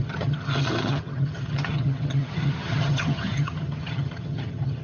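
Chewing a mouthful of Froot Loops with marshmallows in milk: irregular soft crunches, the strongest about a second in, over a steady low hum.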